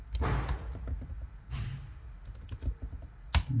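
Computer keyboard being typed on in short, irregular runs of key clicks, as code is entered.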